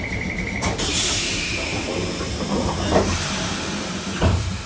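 Randen tram standing with a steady low electrical hum. A short pulsing beep is followed, about a second in, by a sharp release of compressed air that hisses for about two seconds, then a single thump near the end.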